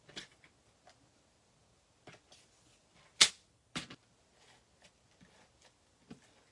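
Scattered light clicks and taps as a paper trimmer and card stock are handled on a craft mat, with one sharp click about halfway through and a smaller one just after it.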